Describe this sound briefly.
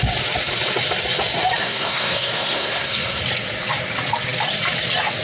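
Kitchen tap running into a sink while dishes and food containers are washed, with a few sharp clatters of the dishes.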